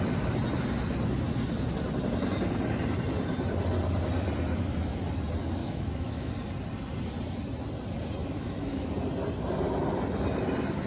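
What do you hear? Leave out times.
CSX double-stack intermodal train passing: steel wheels on the rails under loaded container well cars, a steady loud rolling noise.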